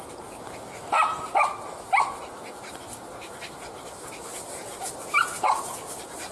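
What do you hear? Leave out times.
Borzoi puppies giving short, sharp yips and barks as they play, about eight in all.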